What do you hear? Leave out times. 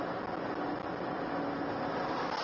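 Steady road and engine noise inside a moving car's cabin.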